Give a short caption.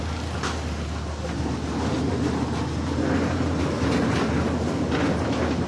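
Car driving slowly through deep floodwater.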